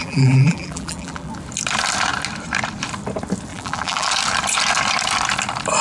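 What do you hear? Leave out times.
A person eating Korean instant noodles with chopsticks: chewing and mouth sounds, with short noisy slurps of noodles.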